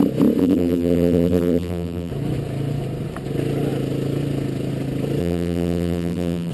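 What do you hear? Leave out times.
Trail motorcycle engine running at low speed, its pitch rising and falling with the throttle, with a few short knocks and rattles along the way.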